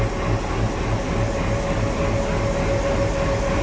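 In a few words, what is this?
diesel locomotive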